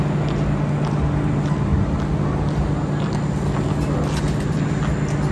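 Steady low mechanical hum with a constant drone, from the cable car station's running machinery. A few faint clicks sound over it.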